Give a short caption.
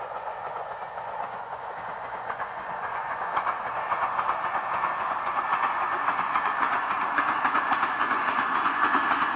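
Ichibata Electric Railway electric train running along the track.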